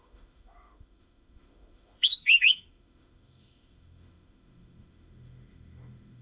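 Red-whiskered bulbul singing one short, loud phrase of three quick notes about two seconds in.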